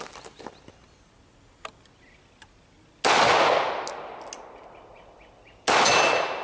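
Two shots from a Taurus 9mm semi-automatic pistol, about two and a half seconds apart. The first comes about three and a half seconds in and its echo fades over a couple of seconds; the second ends abruptly.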